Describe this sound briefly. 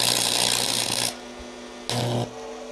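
Gas camp stove burner hissing steadily.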